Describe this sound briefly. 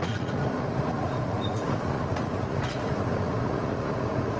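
GEU-40 diesel-electric locomotive running as it rolls slowly along station tracks, heard from beside its cab. Its engine hums steadily, and its wheels give scattered sharp clicks over rail joints.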